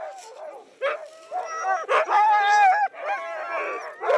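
Several sled dogs (huskies) barking, yipping and howling together, their calls overlapping. It gets louder about a second in, with longer held howls after about two seconds.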